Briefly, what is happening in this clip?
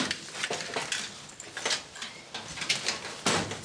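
Metal lockers being packed: irregular clicks and knocks of doors and gear against the metal, with rustling of bags and clothing.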